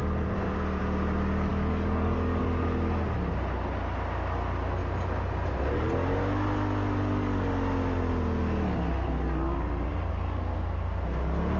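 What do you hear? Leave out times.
2021 Polaris RZR Turbo S's turbocharged twin-cylinder engine driving hard over sand dunes, heard from the driver's seat. The engine speed rises and falls several times with the throttle over a steady deep drone.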